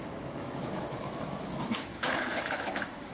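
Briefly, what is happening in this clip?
Skateboard wheels rolling over stone in two stretches.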